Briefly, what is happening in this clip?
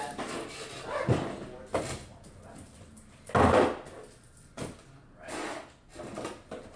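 Cardboard card boxes and plastic wrapping being handled on a table: scattered knocks and rustling.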